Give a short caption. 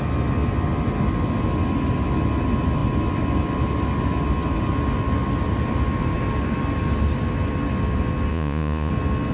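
Airliner jet engines and airflow heard from inside the cabin: a steady, unbroken rumble with a few faint steady tones running through it.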